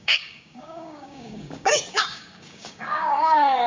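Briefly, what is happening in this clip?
Bengal cat growling and giving wavering yowls while guarding the corn cob it is chewing, with a few sharp clicks from its teeth on the cob in between.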